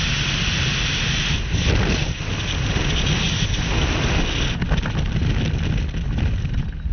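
Freefall wind rushing and buffeting over a helmet-mounted camera, a loud steady hiss over a low rumble. About four and a half seconds in, the hiss dulls and turns to a ragged, fluttering rumble as the fall slows with the parachute deploying.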